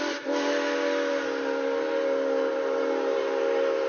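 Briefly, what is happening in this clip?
New York Central six-chime steam whistle on Western Maryland 1309 blowing about four long blasts, a chord of several steady notes, with short breaks between them. Steam hiss runs underneath.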